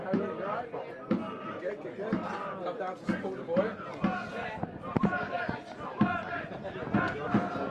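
Football supporters chanting in the stand, with a drum beaten about once a second.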